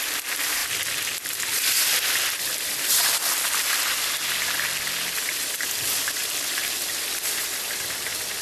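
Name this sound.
frying oil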